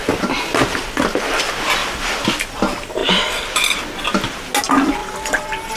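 A meal of rice eaten by hand from a steel plate: irregular light clinks and scrapes of fingers and metal dishes, with sharper knocks about half a second in and about four and a half seconds in.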